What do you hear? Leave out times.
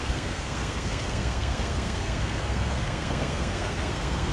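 Steady hiss of rain over a river, with a low rumble underneath that swells a few times.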